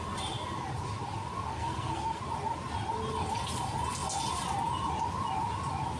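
A siren wailing in a smooth warble, its pitch swinging up and down about twice a second, cutting off near the end.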